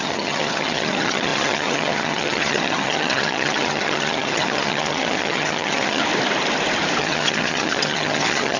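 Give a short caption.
Fast river water rushing steadily over and between rocks.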